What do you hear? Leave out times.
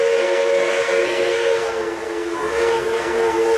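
NSW 42-class diesel-electric locomotive 4204 running slowly past with a steady low engine throb.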